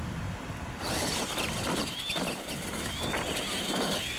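Electric radio-controlled monster trucks racing on dirt: about a second in, a rushing hiss of motors and tyres sets in, with short rising motor whines and several knocks as the trucks run over the ramps.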